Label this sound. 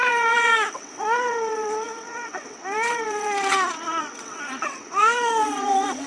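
baby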